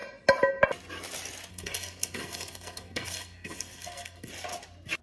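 A plucked-string tune stops about half a second in. Then cooked kale and baked yam pieces slide and scrape off a pan and a paper-lined baking sheet into a ceramic bowl, with rustling, light clatter and a couple of sharp clicks near the end.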